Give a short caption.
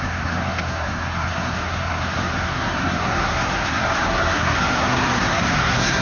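Ford 4610 tractor's three-cylinder diesel engine running steadily under load as it pulls an 18-disc harrow through the soil.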